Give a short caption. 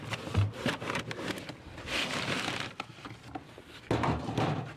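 Chicken feed being got out of galvanized metal feed cans: an irregular run of rustling, scraping and knocks, with short bursts of hiss.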